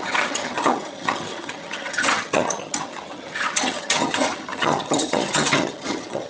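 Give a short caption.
Hands handling an electrical cord, wires and a plastic electrical box and wall plate on a workbench: irregular light clicks, taps and rustles.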